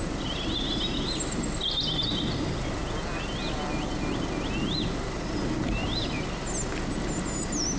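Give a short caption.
Several songbirds singing and calling at once: short chirps, trills and whistled phrases coming and going throughout, over a low steady rushing background.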